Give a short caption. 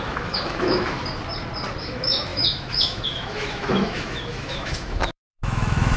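Small birds chirping, many short, high chirps in quick runs.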